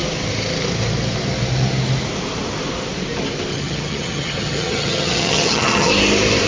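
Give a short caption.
Road traffic: vehicle engines running and tyres on the road.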